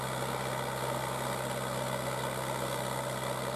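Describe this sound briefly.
Engine of a small auger drill rig running steadily while the auger drills into the ground.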